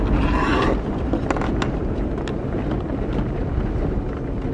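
Jeep Wrangler JKU Rubicon driving slowly over a snow-covered track, a steady low engine and tyre rumble heard from inside the cabin, with a few faint light ticks.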